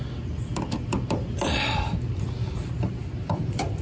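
Screwdriver working the lug screws on a heat pump's line-voltage terminal block: a handful of small, scattered metal clicks and taps, with a short rush of noise a little before halfway. A steady low hum runs underneath.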